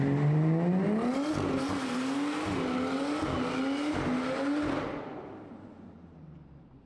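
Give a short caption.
Car engine revving up hard as a sedan does a skid on the road.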